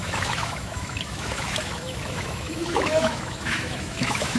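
A small wooden boat gliding on still water with no motor: faint trickling and a few soft splashes of water around the hull.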